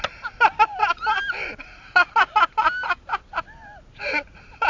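A woman's high-pitched squeals, gasps and laughter in quick short bursts, from the shock of a dip in icy winter water.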